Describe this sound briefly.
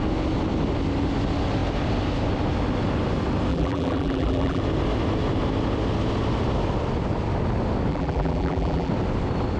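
Steady wind rushing over the microphone, mixed with motorcycle engine and tyre noise, while riding at about 50 to 60 km/h.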